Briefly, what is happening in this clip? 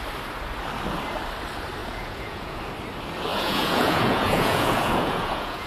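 Calm sea waves breaking and washing up a beach.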